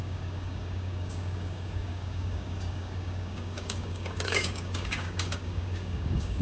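Coins fed into a vending machine's coin slot, clinking and clicking as they drop inside, about four seconds in, over a steady low hum. A short low thump follows near the end.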